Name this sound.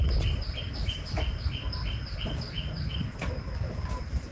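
insect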